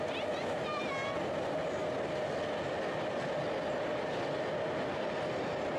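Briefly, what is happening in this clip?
A train running steadily along the track, giving a continuous even running noise with a steady mid-pitched hum.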